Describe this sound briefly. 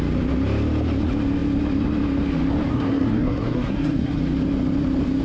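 CFMOTO 450MT parallel-twin engine running under way on a trail, its pitch rising and falling with throttle.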